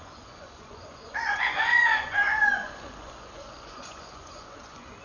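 A rooster crowing once, one call of about a second and a half starting about a second in.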